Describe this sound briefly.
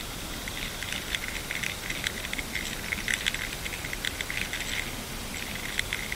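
Underwater sound picked up by a camera trolled through the water.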